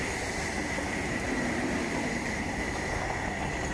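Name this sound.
train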